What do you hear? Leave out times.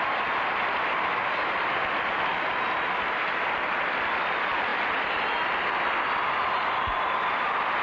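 A large arena crowd applauding and cheering, a steady dense wash of clapping that holds at the same level throughout.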